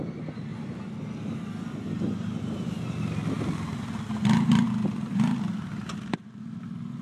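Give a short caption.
Two V-twin 1000 cc ATV engines, an Arctic Cat Thundercat and a Can-Am, running.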